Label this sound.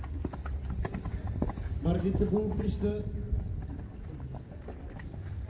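horse hooves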